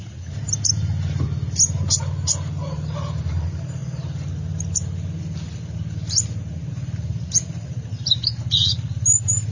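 Male Van Hasselt's sunbird (kolibri ninja) giving short, sharp high-pitched chirps and call notes in scattered bursts, with a quick cluster of notes a little before and around nine and a half seconds in. A steady low hum runs underneath.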